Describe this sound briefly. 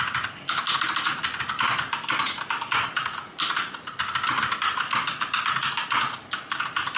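Typing on a keyboard: rapid, continuous keystroke clicks with a few brief pauses.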